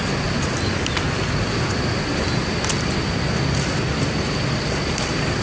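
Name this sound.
insect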